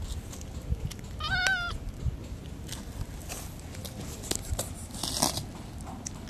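Calico cat meowing: one short, high meow about one and a half seconds in and another brief, falling one at the very end, with a short rustle in between.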